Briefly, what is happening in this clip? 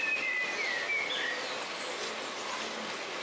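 Small songbirds chirping and twittering over a soft outdoor background hiss.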